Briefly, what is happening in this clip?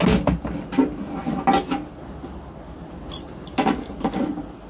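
Metal clinks and knocks as the sheet-metal body of a 1930s Pulvis-R powder duster is handled and an adjustable wrench is fitted to a nut on its shell.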